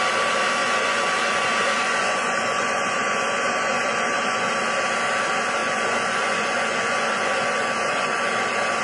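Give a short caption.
A handheld craft heat gun (embossing heat tool) running steadily, its fan blowing hot air with a thin steady whine over it, as it heats a shrink-plastic embellishment.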